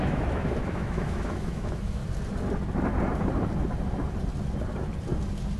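Rain and thunder: a steady low rumble under a rushing hiss of rain that swells at the start and again about two and a half seconds in.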